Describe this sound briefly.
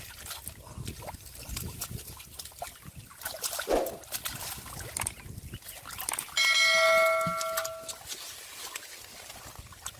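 Hands sloshing and squelching through shallow muddy water and mud, with two sharp splashes.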